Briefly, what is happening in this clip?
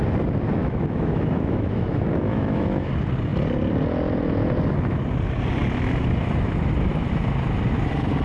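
Dirt bike engine revving up and down while riding over sand.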